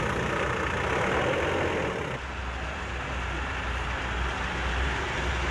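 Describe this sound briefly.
Heavy military vehicle engines running steadily at close range.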